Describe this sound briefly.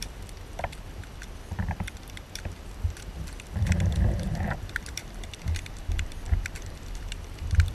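Underwater sound picked up by a GoPro in its waterproof housing: scattered sharp clicks and crackles with low knocks and rumble.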